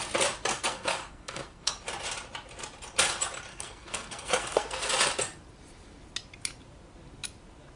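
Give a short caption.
Small metal parts clinking and rattling as hands handle the socket plate and its hardware on a speaker cabinet.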